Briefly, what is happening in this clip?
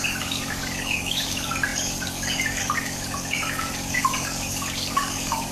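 Aquarium air bubbler: a stream of air bubbles gurgling and popping at the water surface in quick irregular little blips, over a steady low hum.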